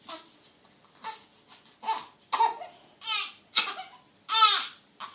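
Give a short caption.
Boxer dog sniffing close up, making a string of about nine short snorts and snuffles, some with a whiny pitch.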